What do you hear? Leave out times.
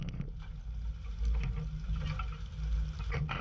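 Steady hum of a fishing boat at sea.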